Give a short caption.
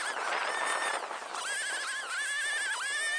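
Shindaiwa T236TS 21 cc two-stroke brushcutter running at high revs with a steel weed blade.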